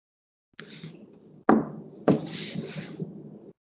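Two knocks half a second apart with rustling, picked up by a video-call participant's microphone; the sound cuts in and out abruptly between stretches of dead silence.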